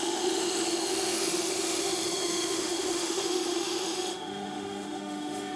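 Sharpening machine's motor humming steadily while a cleaver's edge rubs on a felt wheel coated with 1-micron diamond spray, a steady rubbing hiss: the deburring stage after grinding. The hiss stops about four seconds in, leaving the motor hum.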